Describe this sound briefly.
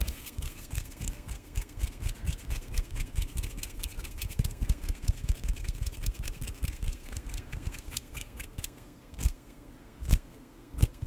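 Bare hands rubbing and brushing together close to a microphone, in a rapid run of dry swishing strokes.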